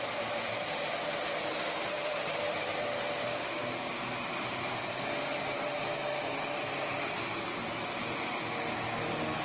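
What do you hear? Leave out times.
Electric ducted fan of a 3D-printed RC Harrier model running at limited thrust (55%): a steady high whine over rushing air.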